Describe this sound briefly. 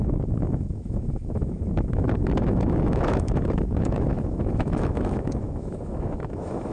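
Wind buffeting a phone's microphone.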